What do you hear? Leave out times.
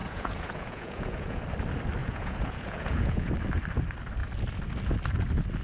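Mountain bike riding over a rough, rocky trail: a heavy rumble of wind buffeting the microphone and tyres on rock, with frequent sharp clicks and rattles from the bike.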